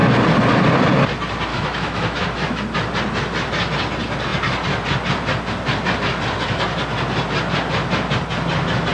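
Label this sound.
steam locomotive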